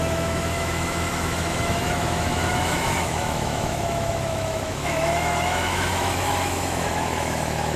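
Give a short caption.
ATV engine running while riding along a dirt trail, its note rising and falling in pitch several times as the throttle changes.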